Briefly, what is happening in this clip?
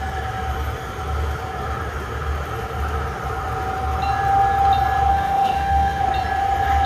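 Model diesel locomotives' onboard sound units running a steady engine tone.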